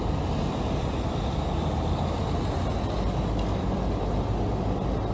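Steady low rumble of street traffic, with no single vehicle standing out.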